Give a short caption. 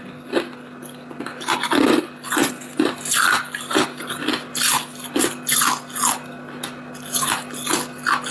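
Teeth biting into and chewing a block of hard clear ice: irregular sharp cracks as pieces snap off, with runs of dense crunching as the fragments are chewed.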